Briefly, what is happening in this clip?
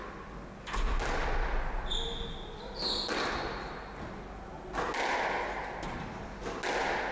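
Squash ball being struck back and forth.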